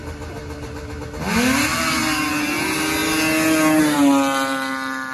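Race snowmobiles launching at full throttle. The engines hum steadily at first. About a second in, the engine pitch climbs sharply and stays loud and high as a sled passes close by. The pitch then drops and the sound fades as the sled speeds away down the track.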